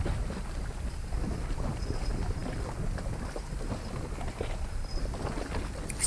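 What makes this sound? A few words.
wind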